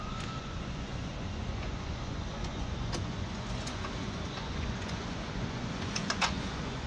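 Steady low mechanical hum, with a few sharp metal clicks and taps as a wrench works a fitting on the heavy-equipment radiator's top tank, a small cluster of them near the end.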